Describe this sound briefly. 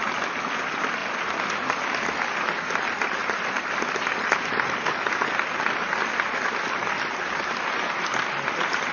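A large theatre audience applauding steadily: dense, even clapping from many hands.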